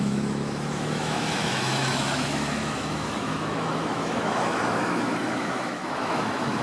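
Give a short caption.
Classic rally car engines running in street traffic, swelling as cars pass.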